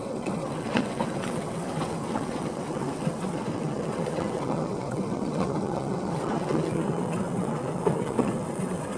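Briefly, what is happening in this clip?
Kerr Stuart Wren-class narrow-gauge steam locomotive running along the track with a small wagon, a steady rumble with wheels clicking over the rail joints.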